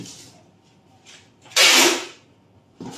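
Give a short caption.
Packing tape pulled off a handheld tape dispenser gun in a series of noisy strips.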